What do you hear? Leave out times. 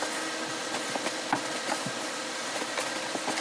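Clothes and nylon down jackets rustling and being dropped onto a pile, played back fast-forwarded, so it comes out as a thin, high buzzing hiss with scattered sharp clicks.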